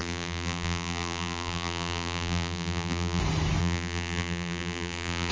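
Low, steady engine hum with a rumble underneath from the car ferry Bute running at her berth.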